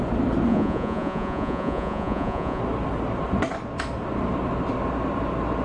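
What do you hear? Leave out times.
E531-series electric train pulling away from a standstill, heard from inside the car: a steady rumble with the traction motor whine rising in pitch as it picks up speed.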